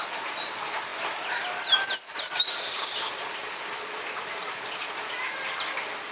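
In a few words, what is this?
rain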